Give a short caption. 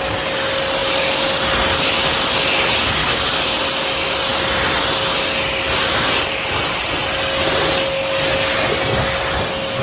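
Pressure washer rinsing car paintwork: a steady motor hum under a hissing water spray that swells and fades as the jet moves over the panels.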